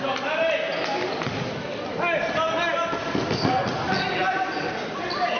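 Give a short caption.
Indoor basketball game: sneakers squeaking on the court.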